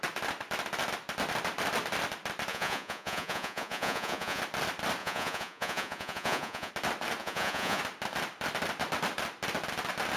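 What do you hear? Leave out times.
A long string of firecrackers going off in a rapid, unbroken crackle of loud bangs.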